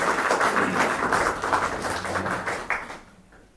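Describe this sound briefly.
Audience applauding.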